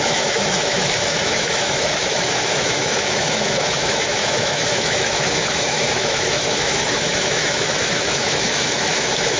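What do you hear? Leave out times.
A stream of water pouring steadily and splashing onto a sulcata tortoise's shell.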